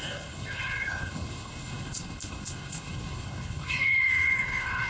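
A cat meowing twice: a short, high mew about a second in, and a longer, slightly falling mew near the end, which is the loudest sound. Four faint high ticks come in between.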